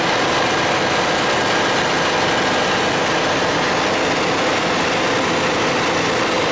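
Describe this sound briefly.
Helicopter in flight heard from inside the cabin: a loud, steady drone of engine and rotor with a faint steady whine on top.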